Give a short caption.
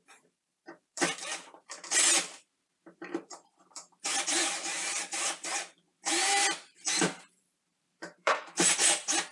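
Ryobi cordless drill driving the mounting screws of a GFCI outlet into the electrical box. The motor whirs in about five short bursts, stopping and starting between them.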